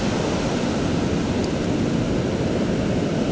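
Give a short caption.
Ocean surf breaking on a sandy beach.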